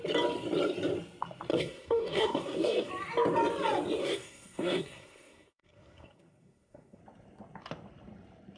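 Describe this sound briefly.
A steel ladle stirs and scrapes a sizzling masala paste in an aluminium pot, with metallic scrapes and clinks.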